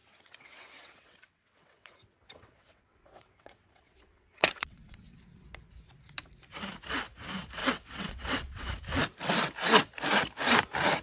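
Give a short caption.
Wood being cut with a hand saw in quick strokes.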